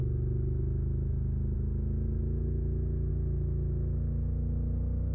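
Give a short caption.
Can-Am ATV engine running under throttle.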